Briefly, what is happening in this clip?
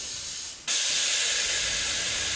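Compressed air hissing from a Tobu 8000 series train's pneumatic system: a steady hiss.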